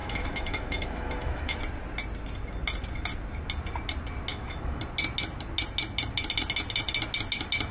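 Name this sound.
tableware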